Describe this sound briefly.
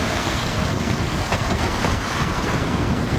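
Wind buffeting the camera microphone: a loud, unsteady rumble.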